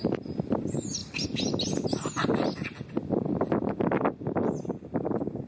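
Birds chirping in the trees, in short high calls early on and again near the end, over a louder continuous rough noise in the lower range.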